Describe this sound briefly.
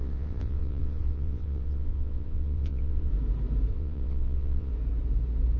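Steady low rumble of a car driving on a wet road, heard from inside the cabin: engine and tyre noise, with a few faint ticks.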